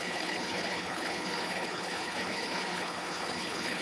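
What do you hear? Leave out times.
Steady hum of an electric motor running at a constant pitch.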